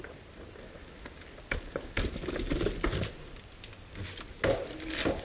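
Mountain bike riding onto a wooden teeter-totter skinny: a run of irregular clicks and knocks from tyres and bike on the wooden planks, the loudest about four and a half seconds in.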